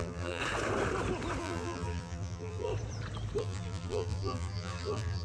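A Belgian Malinois swimming and breathing hard through its nose, a run of short snorts about one every half-second.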